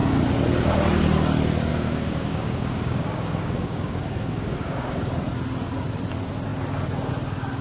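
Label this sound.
vehicle engine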